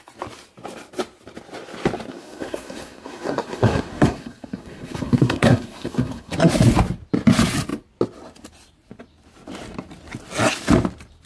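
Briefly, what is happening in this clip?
Hands handling and opening a cardboard shipping box with crumpled packing paper inside: irregular rustling, scraping and thumps of cardboard and paper.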